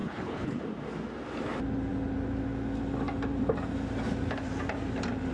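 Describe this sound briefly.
Cat backhoe loader's diesel engine running under load while its bucket digs a trench.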